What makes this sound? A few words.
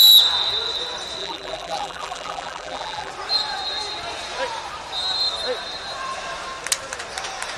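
whistle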